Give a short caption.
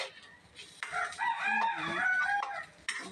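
Metal spatula scraping and tapping in a stainless steel wok as flaked tuna is stirred.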